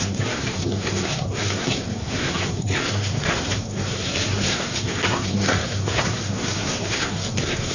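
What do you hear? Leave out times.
A hand mixing thick gram-flour batter with chopped spinach in a metal bowl: faint, irregular squelching of the wet paste.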